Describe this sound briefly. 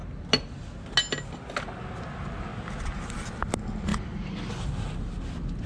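Scattered sharp clicks and light knocks of a hand tool and a plastic oil filter housing being worked loose in a Lamborghini Gallardo's engine bay, over a steady low rumble.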